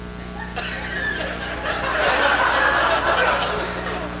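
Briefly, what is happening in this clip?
Audience laughing.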